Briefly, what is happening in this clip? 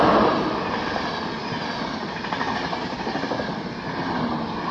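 Electric-hauled RegioJet passenger train passing through a station at speed.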